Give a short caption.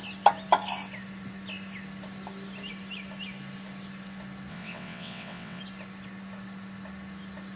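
Hands working a ball of soft bread dough in a stainless-steel mixer bowl: a few scattered knocks and soft squishes against the bowl, over a steady low hum.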